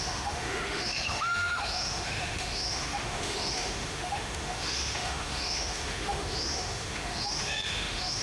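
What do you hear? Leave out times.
Birds calling in the forest canopy.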